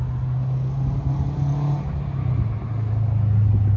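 Road traffic: a vehicle engine's low, steady hum that drops slightly in pitch about halfway through and grows louder toward the end.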